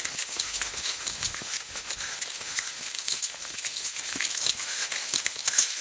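Footsteps crunching and scuffing on dry, gravelly dirt, a quick irregular run of small crunches.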